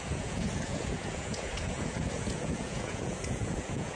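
Wind buffeting the microphone: a steady, low rushing noise.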